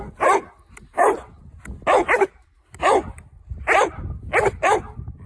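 Dog barking in play: about fourteen short barks in an uneven series, some in quick pairs.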